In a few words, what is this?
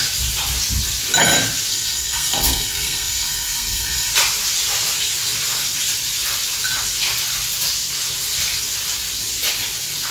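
spoon on bowl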